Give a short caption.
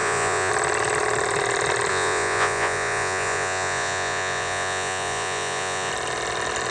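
Jensen Model #75 toy steam engine running steadily, its cylinder exhaust making a fast, even beat over a hiss of steam escaping around the engine.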